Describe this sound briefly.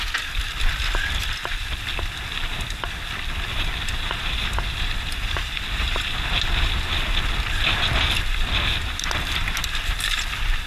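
Mountain bike riding over a dirt trail: wind rumbling on the microphone over tyre noise, with scattered clicks and knocks from the bike over bumps.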